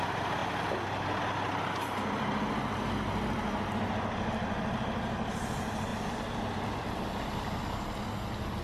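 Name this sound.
truck engine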